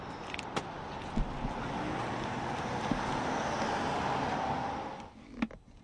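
Steady car noise, an even rush of engine and road sound with a few light clicks, that swells slightly and then cuts off about four and a half seconds in.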